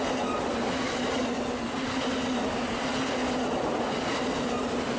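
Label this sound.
passenger train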